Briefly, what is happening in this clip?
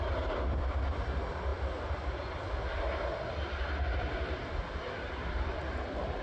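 Business jet engines heard from beside the runway during landing and rollout.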